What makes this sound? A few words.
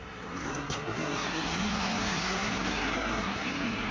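motor vehicle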